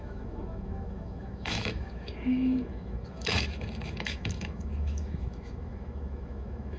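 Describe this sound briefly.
Wooden clothespins handled on a tabletop.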